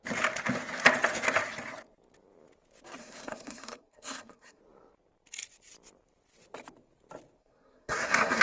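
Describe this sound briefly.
Kindling and split wood being handled and broken in a steel wood-stove firebox: bursts of scraping, cracking and knocking.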